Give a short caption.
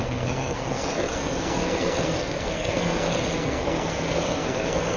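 City street ambience: a steady low hum of road traffic and urban noise.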